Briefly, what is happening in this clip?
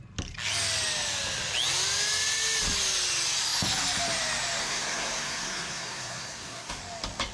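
Handheld electric drill running as it bores a hole in a metal bracket.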